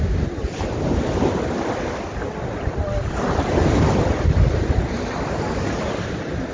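Sea surf washing on the shore, with wind buffeting the microphone; the surf swells louder about three and a half seconds in.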